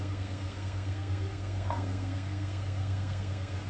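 A steady low hum under a wooden spoon stirring a thick chicken stew in a stainless steel pan, with one sharp knock of the spoon against the pan about two seconds in.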